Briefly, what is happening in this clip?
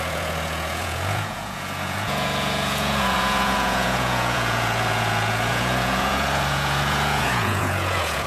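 New Holland 3630 tractor's diesel engine labouring as it tries to haul a heavily loaded sugarcane trolley out of soft ground.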